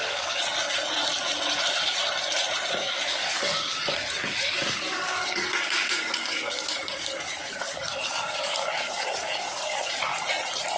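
Wooden spatula stirring pieces of soy-braised pork through their sauce in the nonstick inner pot of a Primada electric pressure cooker: wet sloshing and scraping, with a few sharp knocks against the pot near the start and about five and a half seconds in, over a steady hiss.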